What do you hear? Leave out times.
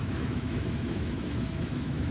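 A freight train's gondola cars rolling past close by, steel wheels running over the rails, loud and steady.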